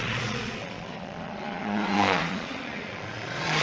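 Motor vehicles passing close by on the road, one a little after two seconds in and another near the end. The engine pitch drops as the first goes past.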